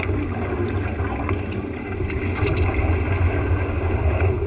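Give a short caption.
Wind and water noise aboard a foiling trimaran sailing in light wind: a steady low rumble of wind on the camera's microphone, with the hiss of wind in the rigging wires and water along the hull, and a few faint ticks.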